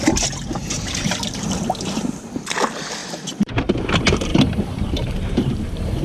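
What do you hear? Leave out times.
Handling noises on a bass boat.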